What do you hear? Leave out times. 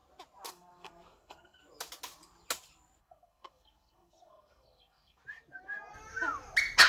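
A Chinese francolin (đa đa partridge) crowing.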